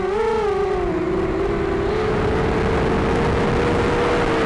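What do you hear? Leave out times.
Racing quadcopter's four T-Motor F40 2300KV brushless motors spinning 5x4.5 propellers at flight throttle: a steady whine made of several close pitches, over rushing wind and prop noise on the onboard camera's microphone.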